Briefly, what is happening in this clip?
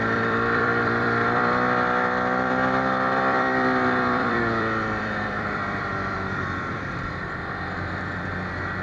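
ATV engine under way on a dirt track.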